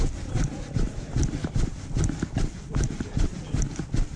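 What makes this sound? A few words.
footsteps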